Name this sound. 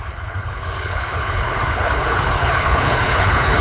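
train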